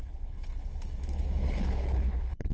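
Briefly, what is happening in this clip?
A car driving on the road, with a steady low rumble of engine and tyres picked up by the dashcam recorder.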